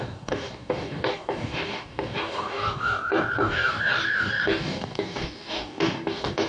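Chalk writing on a blackboard: a run of short taps and scratchy strokes as letters are written. A faint high tone rises and holds for about two seconds midway.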